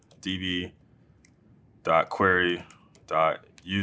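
A man speaking in short phrases, with a few light keystrokes on a laptop keyboard between his words.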